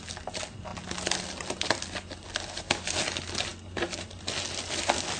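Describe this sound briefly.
Clear plastic shrink-wrap being torn off a cardboard trading-card box and crumpled in the hand, with a dense run of irregular crackles and crinkles.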